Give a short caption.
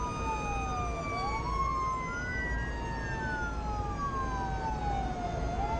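A fire engine's sirens wailing while it runs to a call, heard from inside the cab.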